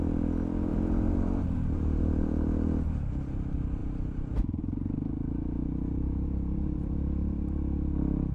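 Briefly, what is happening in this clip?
Yamaha WR155R's single-cylinder four-stroke engine pulling through the gears.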